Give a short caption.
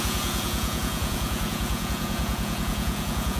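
Band sawmill running steadily with a loud engine-like drone as it cuts albasia wood.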